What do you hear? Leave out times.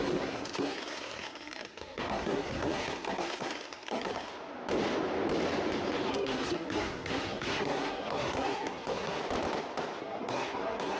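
Professional fireworks display firing a rapid, continuous barrage of bangs and crackling from many shots launched and bursting together, with no real pause.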